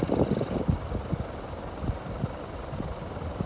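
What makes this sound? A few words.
ceiling fan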